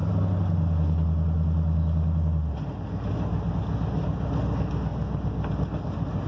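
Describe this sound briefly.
Dually pickup truck's engine running through its new exhaust (fresh headers and mufflers, no exhaust leaks), under way.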